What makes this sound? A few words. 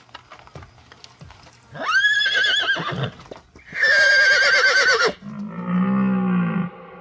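horse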